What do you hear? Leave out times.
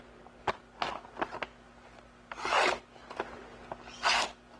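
Freshly sharpened Bowie knife slicing through a hand-held sheet of paper, a paper-cutting test of the edge: a handful of quick crisp slicing strokes with paper rustle.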